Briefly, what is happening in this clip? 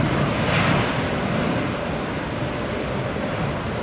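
Airliner jet engines at a distance.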